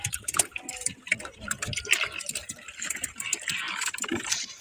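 Sea water lapping and splashing against the hull of a small outrigger boat, with scattered drips and small splashes.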